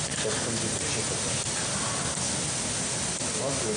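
Steady background hiss with several faint, short clicks scattered through it, like a computer mouse clicking as moves are played on an on-screen chessboard.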